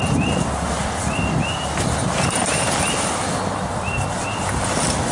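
Heavy canvas tent fabric rustling and flapping as a folding camper-trailer tent is unfolded and its floor laid out, with a few soft thumps.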